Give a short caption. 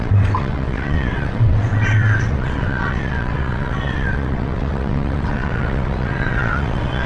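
Crows cawing again and again in short, falling calls over a steady background hum.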